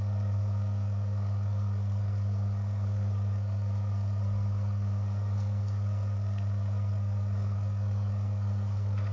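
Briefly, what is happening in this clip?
Bench-top Timken-style lubricity tester running steadily under a load of eight weights, its electric motor turning a brass test roller. It gives a constant hum with a strong low tone, a weaker tone above it, and no change in pitch or level.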